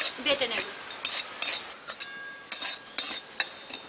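Metal spatula scraping and stirring whole spices around a metal kadai in quick repeated strokes, with a short break a little past halfway.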